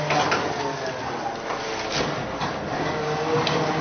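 Hydraulic packer and paddle of a MacDonald Johnston side-loader garbage truck working, heard from inside the truck's body: a steady mechanical drone with a faint whine. Woody branches crack and snap several times as the load is pushed.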